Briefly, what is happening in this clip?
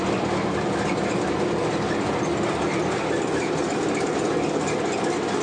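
Combine's threshing and shaker mechanism running with a new shaker shaft fitted: belts, pulleys and the shaking sieves and straw rack clatter steadily.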